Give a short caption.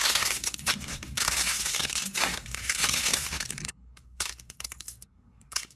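Hands cracking the hardened crust of a pink slime, a dense crackling.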